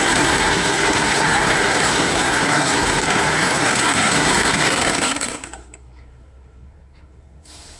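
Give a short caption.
Electric hand mixer with twin beaters whipping egg whites to a foam in a glass bowl.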